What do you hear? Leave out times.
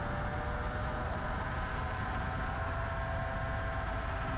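Dualtron Thunder electric scooter riding at speed. Its hub motors give a whine in several tones that rises slowly as it speeds up, over a heavy rumble of wind and road noise on the low-mounted camera's microphone.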